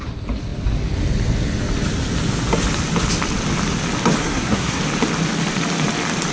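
Spice sauce with fish simmering in a pan, a steady bubbling sizzle that builds up about half a second in. A few light clicks and scrapes of a spatula against the pan sound through it.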